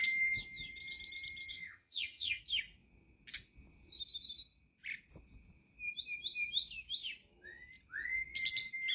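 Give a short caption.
Hill blue flycatcher (tledekan gunung) singing: bright whistled phrases mixed with quick twittering trills.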